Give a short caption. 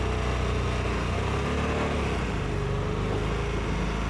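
Hyosung GT125R motorcycle's 125cc V-twin engine pulling away and riding, its note rising and falling several times as it goes up through the gears, heard from a helmet-mounted camera.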